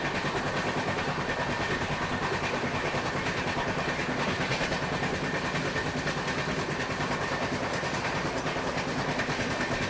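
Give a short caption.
A moving train at speed, heard from an open coach door: loud rushing wind and wheel-on-rail noise as another train passes close alongside.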